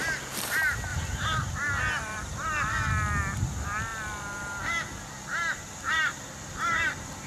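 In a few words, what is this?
bird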